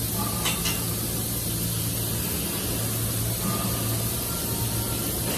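Steady hum and hiss of a steel fabrication shop, with a few sharp metallic knocks: two close together about half a second in, and a louder one near the end. Some knocks are followed by a brief ringing.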